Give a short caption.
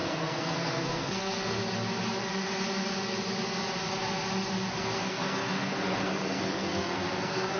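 A pack of two-stroke racing kart engines running hard as the karts pass, several engine notes at once, their pitch rising and falling through the corners.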